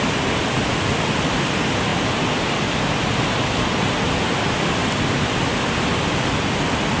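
Steady, unbroken rush of whitewater churning through the rapids below a dam outflow.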